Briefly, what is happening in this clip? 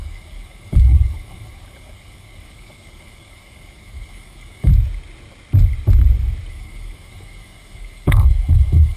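Canoe being paddled through floodwater.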